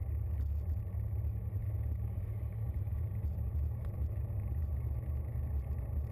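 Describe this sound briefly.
Loud, steady low rumble of a bicycle rolling over pavement: tyre and road vibration carried through the handlebar mount straight into the camera, even through its rubber protective sleeve.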